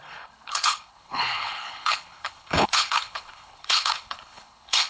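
Winchester 1977XS multi-pump air rifle being pumped to build air pressure: the forearm pump lever snaps shut about once a second, each stroke a sharp double clack.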